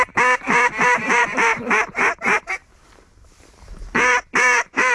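Mallard duck call blown by a hunter: a run of about ten loud quacks that get shorter and quieter over about three seconds, then a second run of quacks starting about four seconds in.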